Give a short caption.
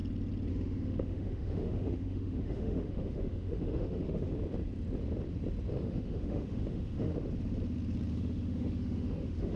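Motorcycle engine running at road speed, its note shifting up and down a little with the throttle, with steady wind noise over the microphone.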